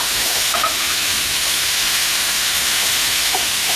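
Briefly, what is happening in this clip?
Thin-sliced pork belly and sliced garlic sizzling steadily in a hot stone-coated frying pan.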